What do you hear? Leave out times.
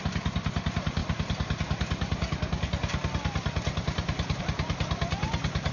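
Engine-driven drum rice thresher running steadily at a constant speed, the engine giving a rapid even beat while bundles of rice are fed into the drum.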